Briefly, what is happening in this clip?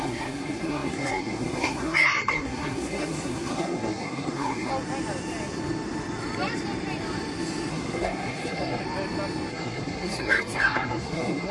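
Steady cabin roar of a jet airliner descending on approach with flaps extended, heard from inside the cabin at a window seat, with a few faint, steady high whining tones over it.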